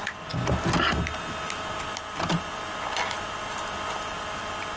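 Light clicks and taps of small plastic toy pieces being handled, with a denser knock and rustle about a second in, over a steady faint electrical hum.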